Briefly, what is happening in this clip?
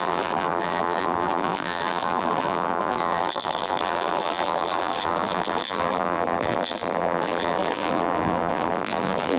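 Scattered light clicks, knocks and scrapes of a metal boiler ash box and its catches being handled, over a steady background noise.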